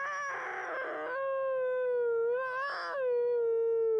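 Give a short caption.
A wolf howling: three short broken calls.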